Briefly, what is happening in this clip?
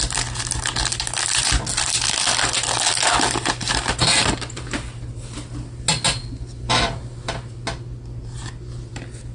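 Wrapper of a Donruss baseball card pack being torn open and crinkled.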